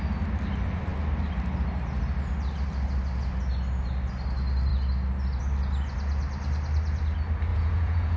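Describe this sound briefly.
Outdoor ambience.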